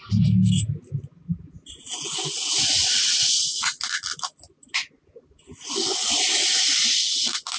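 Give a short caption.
A stainless-steel kitchen knife cuts down through a block of kinetic sand in three strokes.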